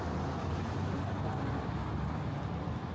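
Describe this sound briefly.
City street traffic: a steady rumble of vehicle engines and tyres, with a low engine hum underneath.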